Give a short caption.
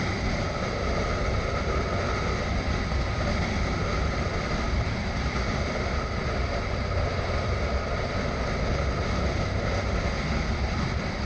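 Adventure motorcycle riding at a steady speed: a continuous engine drone mixed with a rush of noise.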